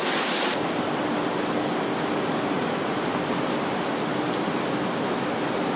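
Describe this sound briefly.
Steady car assembly-line factory noise.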